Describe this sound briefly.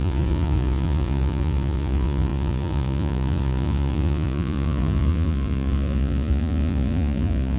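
Piper PA-28-160 Cherokee's four-cylinder Lycoming O-320 engine and propeller droning steadily in cruise flight, heard from inside the cockpit.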